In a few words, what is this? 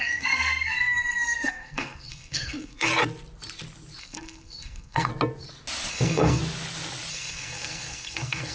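rooster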